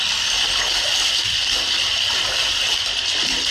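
Lake water splashing as a person runs through the shallows and dives in.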